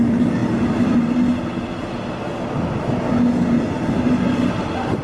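Double-deck passenger coaches of a regional express train rolling past close by as it pulls out of the station: a steady rumble of wheels on rail with a humming tone that comes and goes.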